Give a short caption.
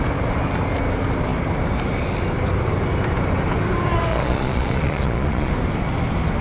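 Steady low background rumble of a harbour marina.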